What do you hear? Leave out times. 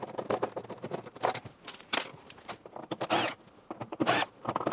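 Cordless drill-driver backing out the screws of a washing machine's front panel. A run of quick clicks and rattles comes first.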